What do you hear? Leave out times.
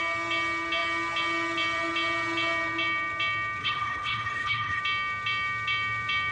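A level-crossing warning alarm rings in a fast, even pulse throughout.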